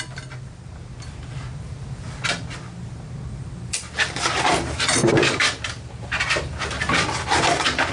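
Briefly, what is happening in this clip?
Pet nail clippers snipping a Scottish terrier's toenails.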